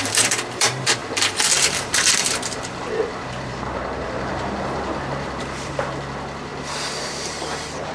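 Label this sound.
keys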